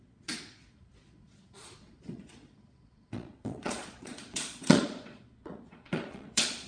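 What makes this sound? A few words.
hammer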